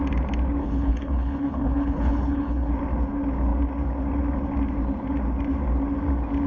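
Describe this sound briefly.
Steady low rumble of road vibration and air rushing past a bicycle-mounted camera while riding along a tarmac road.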